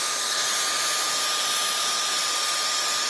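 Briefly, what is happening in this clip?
Dyson cordless stick vacuum running steadily with a high whine while it pulls air through a Getxent RASCO odour-sampling tube.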